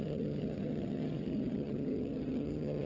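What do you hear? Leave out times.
Dirt bike engine running under the rider, revving up and falling back again and again as it is throttled and shifted along a rough trail.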